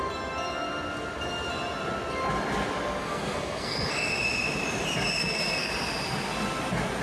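JR West 521 series electric train pulling into the platform and slowing, its wheels squealing in high whines over a rising rumble, with a couple of sharp clunks from the wheels passing rail joints.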